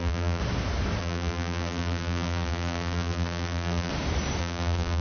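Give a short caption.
Steady outdoor street ambience.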